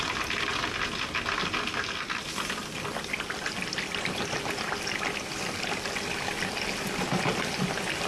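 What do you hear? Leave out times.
Chicken frying in hot oil, crackling and popping.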